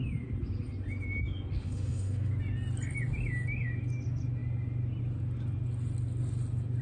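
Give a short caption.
Small birds chirping and singing in quick rising and falling phrases over a steady low rumble.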